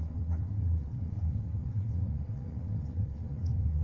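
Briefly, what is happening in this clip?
A steady low rumble that rises and falls slightly throughout.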